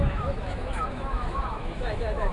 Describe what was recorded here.
Thousand Protesters gather making event, Everyone singing protest songs, Selling ice cream diner, Shouting slogans, Binaural recordings, Sony Pcm d50+ Soundman OKM II